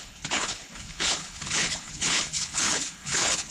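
Footsteps crunching on packed snow and slush at a steady walk, about two steps a second.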